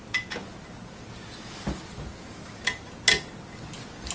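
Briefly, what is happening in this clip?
Steel parts of a Marlin 1895 lever-action rifle, the carrier being worked into the receiver, giving scattered light metallic clicks and clinks, about a dozen, some with a brief ring.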